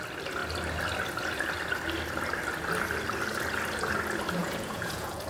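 Yogurt chutney simmering in oil in a pan, a soft steady bubbling sizzle. The oil has separated to the surface, a sign the chutney is nearly cooked.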